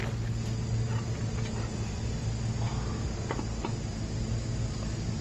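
Light clicks and knocks of a motorcycle's rear wheel and drum-brake hub being handled and worked back into place: a sharp one just after the start and two more past the middle, over a steady low hum.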